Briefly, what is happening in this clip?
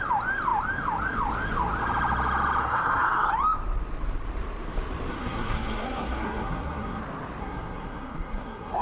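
UK emergency vehicle sirens over street traffic.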